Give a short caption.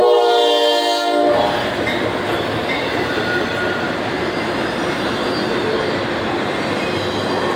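Norfolk Southern AC44C6M diesel locomotive's multi-chime air horn sounding for a grade crossing: a long blast, a short one.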